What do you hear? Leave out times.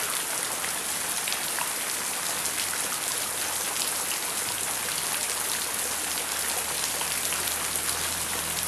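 Heavy rain falling steadily, with many individual drops ticking sharply on a surface.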